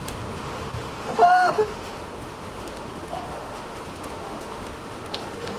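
Heavy rain falling steadily, a constant hiss, with one short loud shout from a person about one and a half seconds in.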